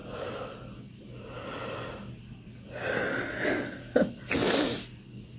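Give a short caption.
A woman's breathing, with no words: soft yawning breaths.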